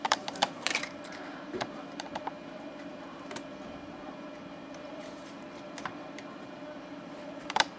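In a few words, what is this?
plastic handling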